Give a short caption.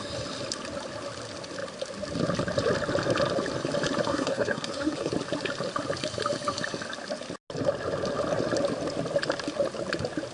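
Underwater sound of a scuba diver breathing through a regulator: a short hiss on each inhale.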